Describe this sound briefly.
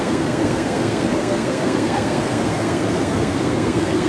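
Mountain torrent rushing through a narrow rock gorge: a steady, unbroken noise of falling white water.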